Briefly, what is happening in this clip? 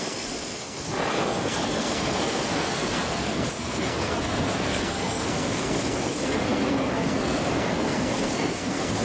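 Freight train of autorack cars rolling past close by: a steady, loud rumble and rattle of the cars and wheels on the rails, with high-pitched wheel squeal coming and going.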